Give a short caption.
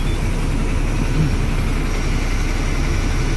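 Samsung air purifier's fan running steadily, a constant even rush of air with a low hum underneath.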